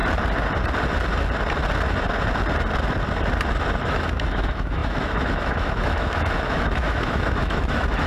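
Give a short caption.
Steady wind noise rushing over the microphone of a moving motorcycle, with the bike's road and engine noise beneath it.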